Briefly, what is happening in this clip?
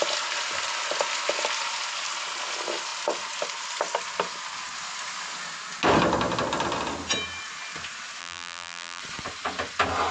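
Food sizzling in a hot pan.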